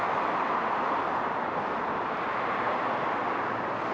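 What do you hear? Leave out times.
Road traffic noise on a city street, a steady rush of passing vehicles that swells and eases.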